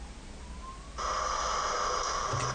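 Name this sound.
garage door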